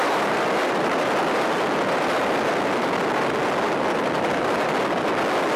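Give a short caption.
Steady rush of freefall wind blasting across a skydiving camera's microphone.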